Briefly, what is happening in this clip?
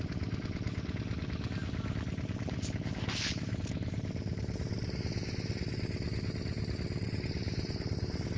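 A steady engine hum that runs on without change.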